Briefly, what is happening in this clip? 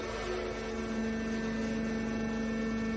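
Hydraulic metal baler's power unit running.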